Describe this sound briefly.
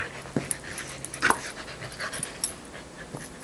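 Two dogs play-wrestling, heard faintly: scattered soft scuffles and short dog sounds.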